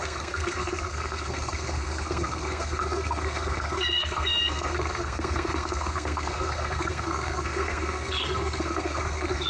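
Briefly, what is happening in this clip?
Small woodland stream trickling steadily over rocks.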